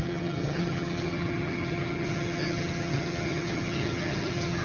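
Steady low rumble with a constant hum of a passenger train running slowly, heard from on board.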